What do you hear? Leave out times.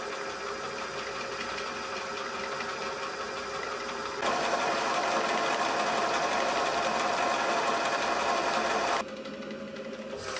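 Myford Super 7 lathe running, its motor and belt drive whirring steadily with a few held tones.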